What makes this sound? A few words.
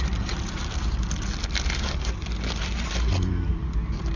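paper wrapper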